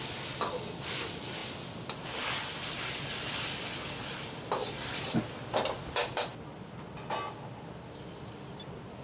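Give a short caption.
Wok cooking.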